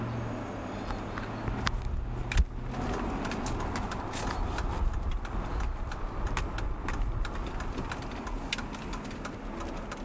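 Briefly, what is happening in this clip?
Steady road and engine noise heard inside a moving car's cabin.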